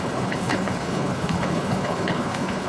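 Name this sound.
tweezers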